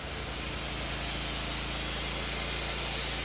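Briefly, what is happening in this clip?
Wood-Mizer LT40 portable band sawmill sawing an ash log: the engine runs steadily under load while the band blade cuts through the wood.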